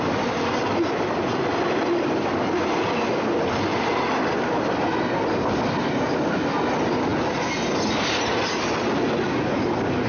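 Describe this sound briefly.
Freight train cars rolling past close by, with a steady loud rumble and wheels clattering over rail joints. Brief sharp metallic squeals or clanks cut through now and then.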